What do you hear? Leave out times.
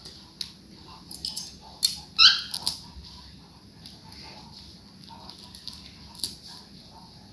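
Cockatiels chirping.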